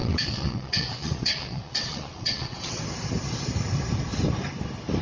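Truck crane's diesel engine running with a steady low rumble, joined by sharp ringing clicks about twice a second that stop about two and a half seconds in.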